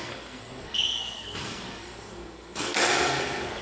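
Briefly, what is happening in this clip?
Squash rally.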